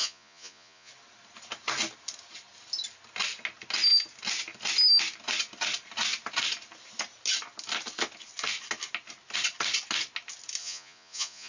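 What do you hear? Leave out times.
Crinkle-cut (wavy-bladed) knife chopping peeled celeriac into small cubes on a plastic cutting board: quick, irregular knife strikes on the board, with a few longer scraping strokes.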